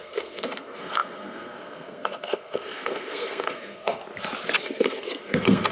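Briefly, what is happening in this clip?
Small clicks, taps and scrapes from hands working the chrome bezel and glass of a 2001 Harley-Davidson Springer speedometer back onto its plastic housing.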